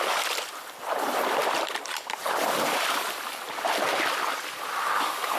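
Rhythmic swishing movement through water, a swell about once a second, with two sharp clicks near the middle.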